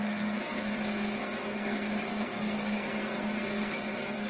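Wood lathe running with a steady hum, a towel held against the spinning spindle to buff off a wax-like finish.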